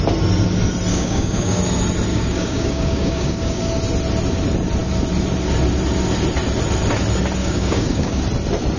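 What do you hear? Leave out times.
A WDP4D diesel-electric locomotive's EMD engine humming as it hauls a passenger train at speed, heard from the coach just behind, under dense wheel-on-rail running noise.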